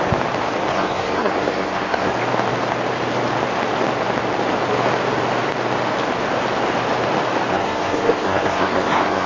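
Heavy downpour: a steady rush of rain with scattered drops ticking close by.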